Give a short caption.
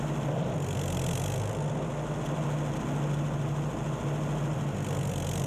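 Ford 8N tractor's four-cylinder flathead gasoline engine running steadily under load while brush hogging, heard close up from the tractor.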